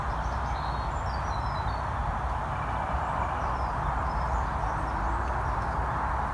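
Steady rushing outdoor background noise with small birds chirping here and there.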